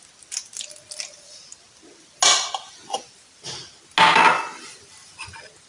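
Kitchenware being handled: two sharp knocks about two seconds apart, each with a short ring, after a few faint clicks.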